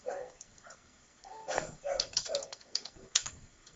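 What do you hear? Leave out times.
Typing on a computer keyboard: three quick runs of keystrokes with short pauses between them.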